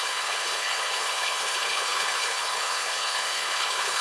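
Corded electric drill running steadily at full speed, boring a 1¼-inch bit into a bowling ball: a steady motor whine over the grinding of the bit cutting through the ball's hard shell.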